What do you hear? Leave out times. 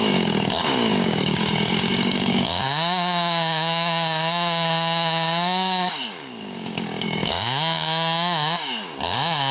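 Chainsaw cutting into the trunk of a huge tree during felling, the engine held at high speed under load.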